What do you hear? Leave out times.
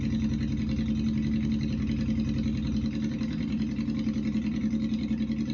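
Honda CB Super Four 400 cc four-cylinder motorcycle engine running through an SC aftermarket exhaust, idling at a steady speed.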